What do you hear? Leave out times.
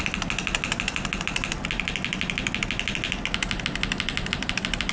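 Fast typing on a Keycult No.1/65 mechanical keyboard with lubed Pomcicle switches, a polycarbonate plate and GMK keycaps: a dense, even clatter of keystrokes.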